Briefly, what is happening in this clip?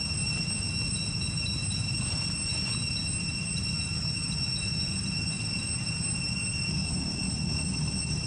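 Insects, likely cicadas, droning steadily in several held high-pitched tones, one of them pulsing rapidly, over a low steady rumble.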